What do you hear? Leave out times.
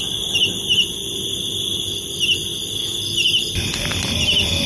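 Night insect chorus: a steady high-pitched trilling of crickets and other insects.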